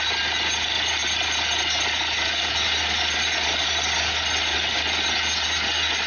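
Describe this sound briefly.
Truck-mounted borewell drilling rig running steadily: the air-driven down-the-hole hammer pounds rapidly at the bottom of the bore under the constant low drone of the rig's engine and compressor. Compressed air blasts water and rock cuttings out of the hole, the sign that the bore has struck groundwater.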